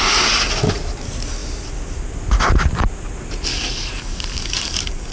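Handling noise as a car amplifier in foam end caps is lifted out of its cardboard box: foam and cardboard rustling and scraping, with a quick run of heavy thumps about halfway through.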